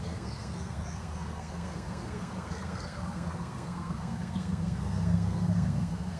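A steady low rumble that swells about five seconds in, with faint short high bird chirps, some falling in pitch, scattered over it.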